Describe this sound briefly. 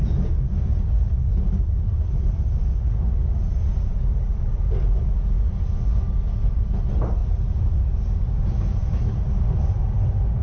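Toronto subway train running at speed on Line 2, heard from inside the car: a steady, heavy rumble of wheels on track with no pauses or stops.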